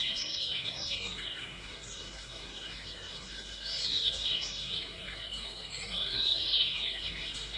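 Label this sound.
bird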